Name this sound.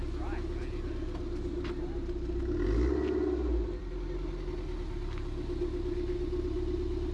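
car engine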